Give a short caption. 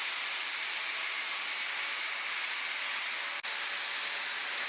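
Ultrasonic cleaning machine running with a loud, steady high-pitched hiss.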